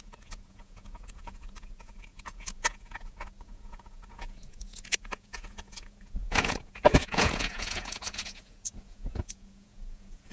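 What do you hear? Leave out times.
Hands handling a clear plastic (acrylic) enclosure and its wired amplifier boards, with scattered small clicks, taps and scrapes as the parts are fitted together.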